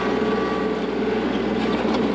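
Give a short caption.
Kubota L3301 tractor's three-cylinder diesel engine running steadily under work, with a few faint knocks later on.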